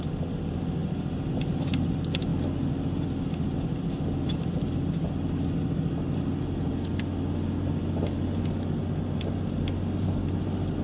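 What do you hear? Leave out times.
A 4x4's engine pulling steadily at low speed up a dirt trail, heard from inside the cab.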